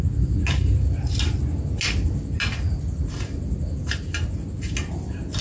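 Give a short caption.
A long-handled garden tool working dry soil.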